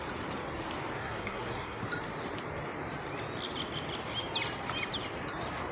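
Small bells on the necks of decorated bulls tinkling in a few brief, high rings, over a faint steady background hiss.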